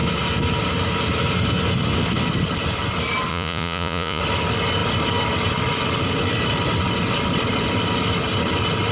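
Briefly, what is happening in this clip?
A machine running steadily with a hum of several even tones over a low rumble, with a few sharp light clicks.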